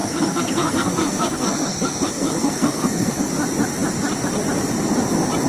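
Outdoor wildlife ambience: a steady high-pitched drone with many rapid, short chirping calls, busiest in the first couple of seconds.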